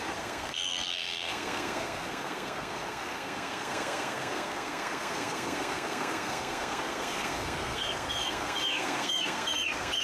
Boddam, Dunrossness, south Shetland - Oystercatchers and Terns (I think?)
After visiting the Croft House Museum, I was so struck to see sheep grazing right beside the sea that I wanted to document the maritime sonic texture of the situation. Seabirds are a huge feature of the soundscape in Shetland, and I think in this recording, what you can hear are Terns and Oystercatchers. Recorded with Audio Technica BP4029 and FOSTEX FR-2LE.